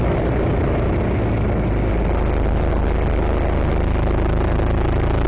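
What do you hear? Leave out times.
Ducati 916's V-twin engine running hard at speed, heard from the onboard camera with heavy wind rush over the microphone.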